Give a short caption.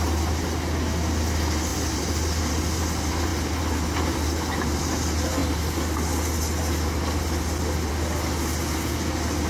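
Hyundai 210 crawler excavator's diesel engine running steadily with a low hum while the machine works.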